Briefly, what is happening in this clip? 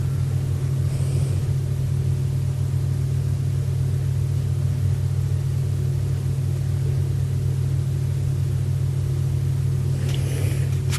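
A steady low hum with no other sound of note.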